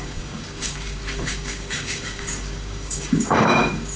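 A bowl of icing sugar being tipped into a Thermomix jug: faint light taps of dishware, then a short, louder clatter near the end.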